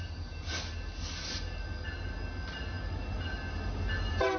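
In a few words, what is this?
train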